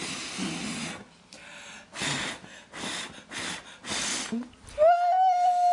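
Breath blown in about seven short puffs at lit birthday-cake candles, each puff a breathy hiss, putting the candles out. Near the end a single high note is held for about a second.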